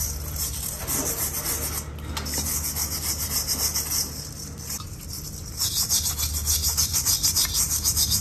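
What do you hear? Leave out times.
A small stiff brush scrubbing a rusty perforated metal grille from a radio cassette player, wet with cleaning solution, in quick back-and-forth strokes with a few short pauses.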